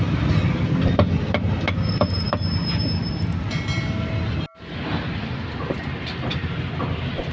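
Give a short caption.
Busy street-market background noise.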